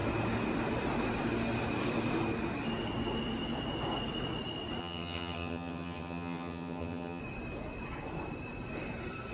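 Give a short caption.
New York City Subway train running alongside an underground station platform: a continuous rumble of wheels on rail with a high-pitched wheel squeal that holds steady tones and shifts pitch several times.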